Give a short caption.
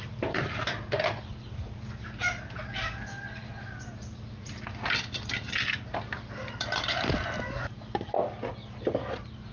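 Tap water running into a plastic basin as hands rinse raw pork slices.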